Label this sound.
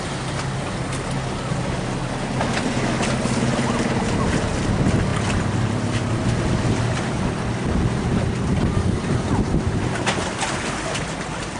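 boat engine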